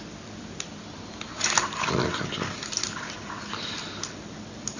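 Small hobby blade slicing through a rubber RC truck tire as it is bent open: faint scraping and small clicks, with a louder crunching stretch about two seconds in.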